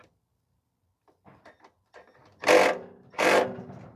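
Socket wrench on a long extension tightening the 10 mm nut on a Toyota Corolla's front exhaust heat shield: a few light ratchet clicks, then three loud metal clanks with a short ring, each under a second apart, in the second half.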